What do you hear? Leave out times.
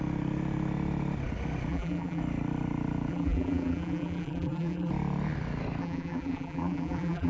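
Honda CRF250R dirt bike's single-cylinder four-stroke engine running steadily as it rides, its pitch shifting a little with the throttle.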